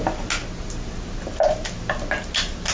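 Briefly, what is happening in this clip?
Mayonnaise being added to a bowl of tuna macaroni salad.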